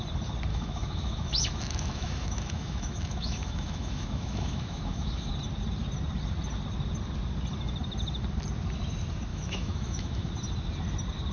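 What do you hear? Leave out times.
Insects trilling steadily in two high, finely pulsing tones over a low background rumble.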